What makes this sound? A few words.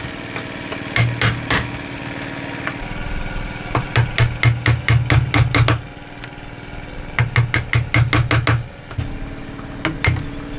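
chisel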